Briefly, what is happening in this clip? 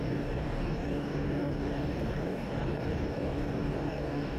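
Suburban electric multiple-unit train heard from inside the carriage while under way: a steady rumble with a constant hum, and a few isolated clicks from the wheels over the track.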